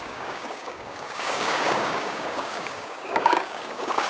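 Sea water lapping and splashing around a fishing kayak, swelling about one and a half seconds in. A few sharp clicks and knocks follow about three and a half seconds in.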